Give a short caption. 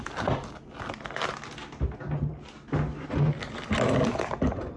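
Plastic vacuum-seal bags crinkling and rustling, with irregular sharp snaps, as they are cut open with scissors and peeled off salmon fillets.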